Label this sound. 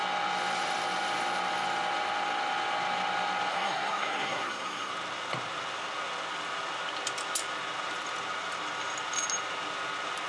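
lathe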